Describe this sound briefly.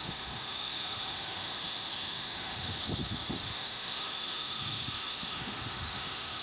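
London's Air Ambulance MD 902 Explorer helicopter running on the ground with its rotor turning, giving a steady high turbine whine.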